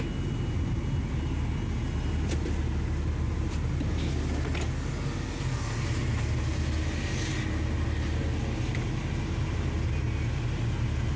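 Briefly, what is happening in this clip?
Diesel locomotive of a passenger train running with a steady low rumble, with a few faint knocks from the train.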